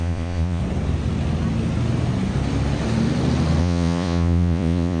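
Steady low rumble of road traffic, with a vehicle engine running close by, over faint indistinct chatter.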